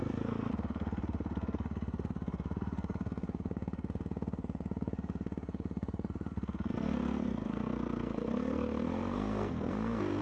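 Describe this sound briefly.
Honda CRF450R's single-cylinder four-stroke engine running as the dirt bike is ridden, the engine note rising and falling with the throttle.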